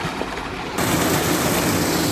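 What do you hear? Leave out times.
Rain-swollen stream rushing and splashing, a steady noise of water.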